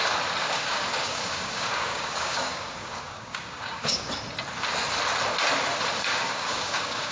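Brick and masonry rubble crashing and clattering down from a wrecking-ball strike on a brick building, with a sharp knock about three and a half seconds in.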